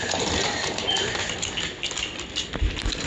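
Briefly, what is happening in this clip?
Wooden toy train cars and track being handled.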